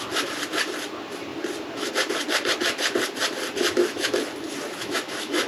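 Shaving brush rubbing lather onto a face in quick, soft bristle strokes, several a second.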